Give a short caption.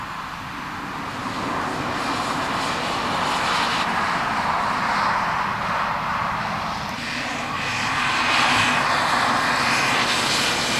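BMW Z4 M Coupé's 3.2-litre straight-six engine and tyre noise as the car drives by at speed.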